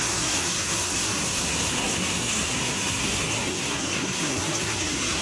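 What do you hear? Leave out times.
A passing train's cars rolling by on the rails: a steady, loud rush of wheels on track with rapid clicking, unbroken throughout.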